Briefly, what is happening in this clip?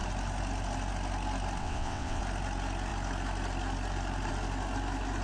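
Kubota MU4501 tractor's diesel engine running steadily under load while it drives a rotary tiller through the soil, a continuous even drone.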